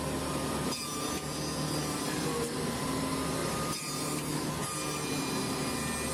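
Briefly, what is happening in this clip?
Wooden train track shaping machine running, its spinning cutter heads milling wooden track pieces as they are fed through.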